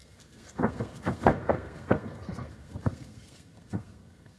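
Irregular thuds and slaps from two mixed martial artists grappling on a ring mat: about seven in all, several in quick succession, then two single ones a second apart.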